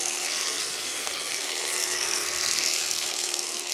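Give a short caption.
Electric animal-shearing clippers running steadily, a motor whine with a hiss that swells and fades as the blades cut through llama fleece.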